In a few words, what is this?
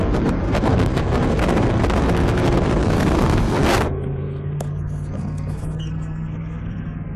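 wind noise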